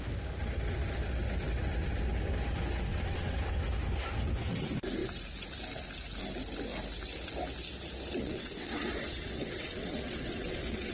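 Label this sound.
running water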